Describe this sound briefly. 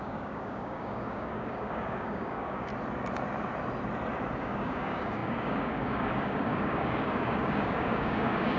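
A distant passing vehicle.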